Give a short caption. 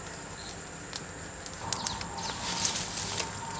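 Dry bamboo leaves and twigs rustling and snapping as a burning torch is pushed into dry brush.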